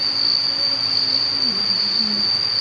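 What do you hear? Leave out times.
A steady high-pitched whine holds one unchanging pitch throughout.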